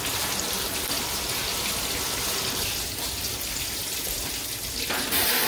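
Steady sizzling of catfish frying in hot oil, with a louder hiss for about a second near the end.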